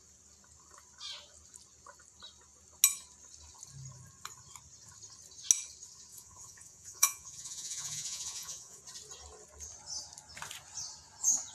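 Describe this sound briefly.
Metal ladle clinking against an aluminium cooking pot and a glass bowl as boiled chicken is scooped out, in scattered single knocks.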